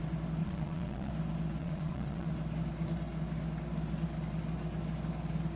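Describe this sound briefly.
Corvette C7.R race car's 5.5-litre V8 idling steadily.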